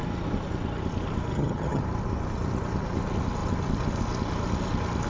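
Honda 30 hp four-stroke tiller outboard running steadily at trolling speed.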